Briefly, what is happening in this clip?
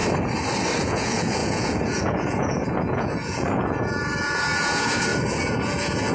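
Vaigai Express LHB passenger coaches running past at speed on the adjacent track: a loud, steady rail rumble with clickety-clack of wheels over the rail joints.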